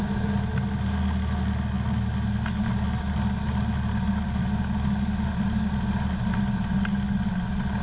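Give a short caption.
Engine and propeller of a Comco Ikarus C42B ultralight aircraft, heard from inside the cockpit, running steadily through the final approach and landing roll. The low drone shifts slightly a couple of times.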